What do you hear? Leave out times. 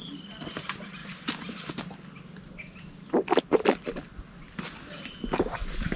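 Steady high-pitched insect chirring. A few small clicks and knocks come through it.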